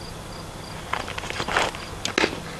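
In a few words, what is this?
catcher's mitt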